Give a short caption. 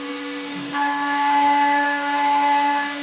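DIY CNC machine spindle running with a steady whine while a small cutter machines an aluminium plate.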